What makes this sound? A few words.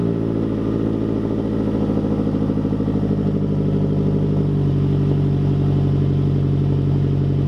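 car exhaust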